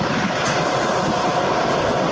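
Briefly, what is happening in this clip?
Jet engine noise from a Boeing 787-8's Rolls-Royce Trent 1000 turbofans as the airliner moves along the runway: a loud, steady roar with a thin, steady whine on top.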